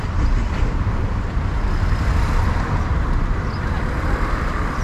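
Street traffic: a car passing on the road, its tyre noise swelling in the middle and easing off, over a steady low rumble.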